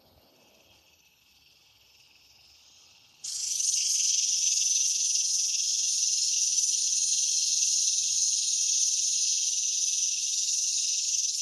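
Male cicada calling with its timbals: a steady, high, metallic buzz. It is faint at first, then about three seconds in it becomes loud and holds without a break.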